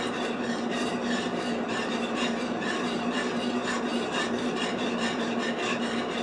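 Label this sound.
whisk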